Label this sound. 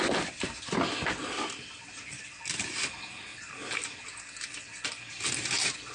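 handling noise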